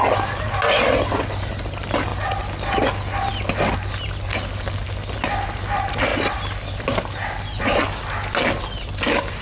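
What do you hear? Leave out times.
A metal ladle stirring and scraping thick grated cassava in a metal pan, with irregular knocks of the ladle against the pan. Chickens cluck now and then in the background.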